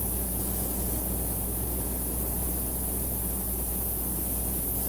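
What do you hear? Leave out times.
Compressed-air spray gun hissing as paint is sprayed, over the steady low hum of a paint spray booth's ventilation.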